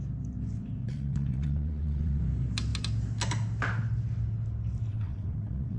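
A steady low hum, with a short cluster of sharp clicks about three seconds in.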